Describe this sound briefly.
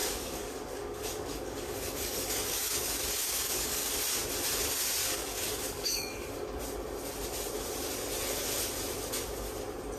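Cats scratching and clambering on a scratching house.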